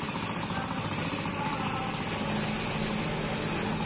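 Home-built diesel-engined motorcycle running steadily at road speed, its engine giving a rapid, even chugging knock.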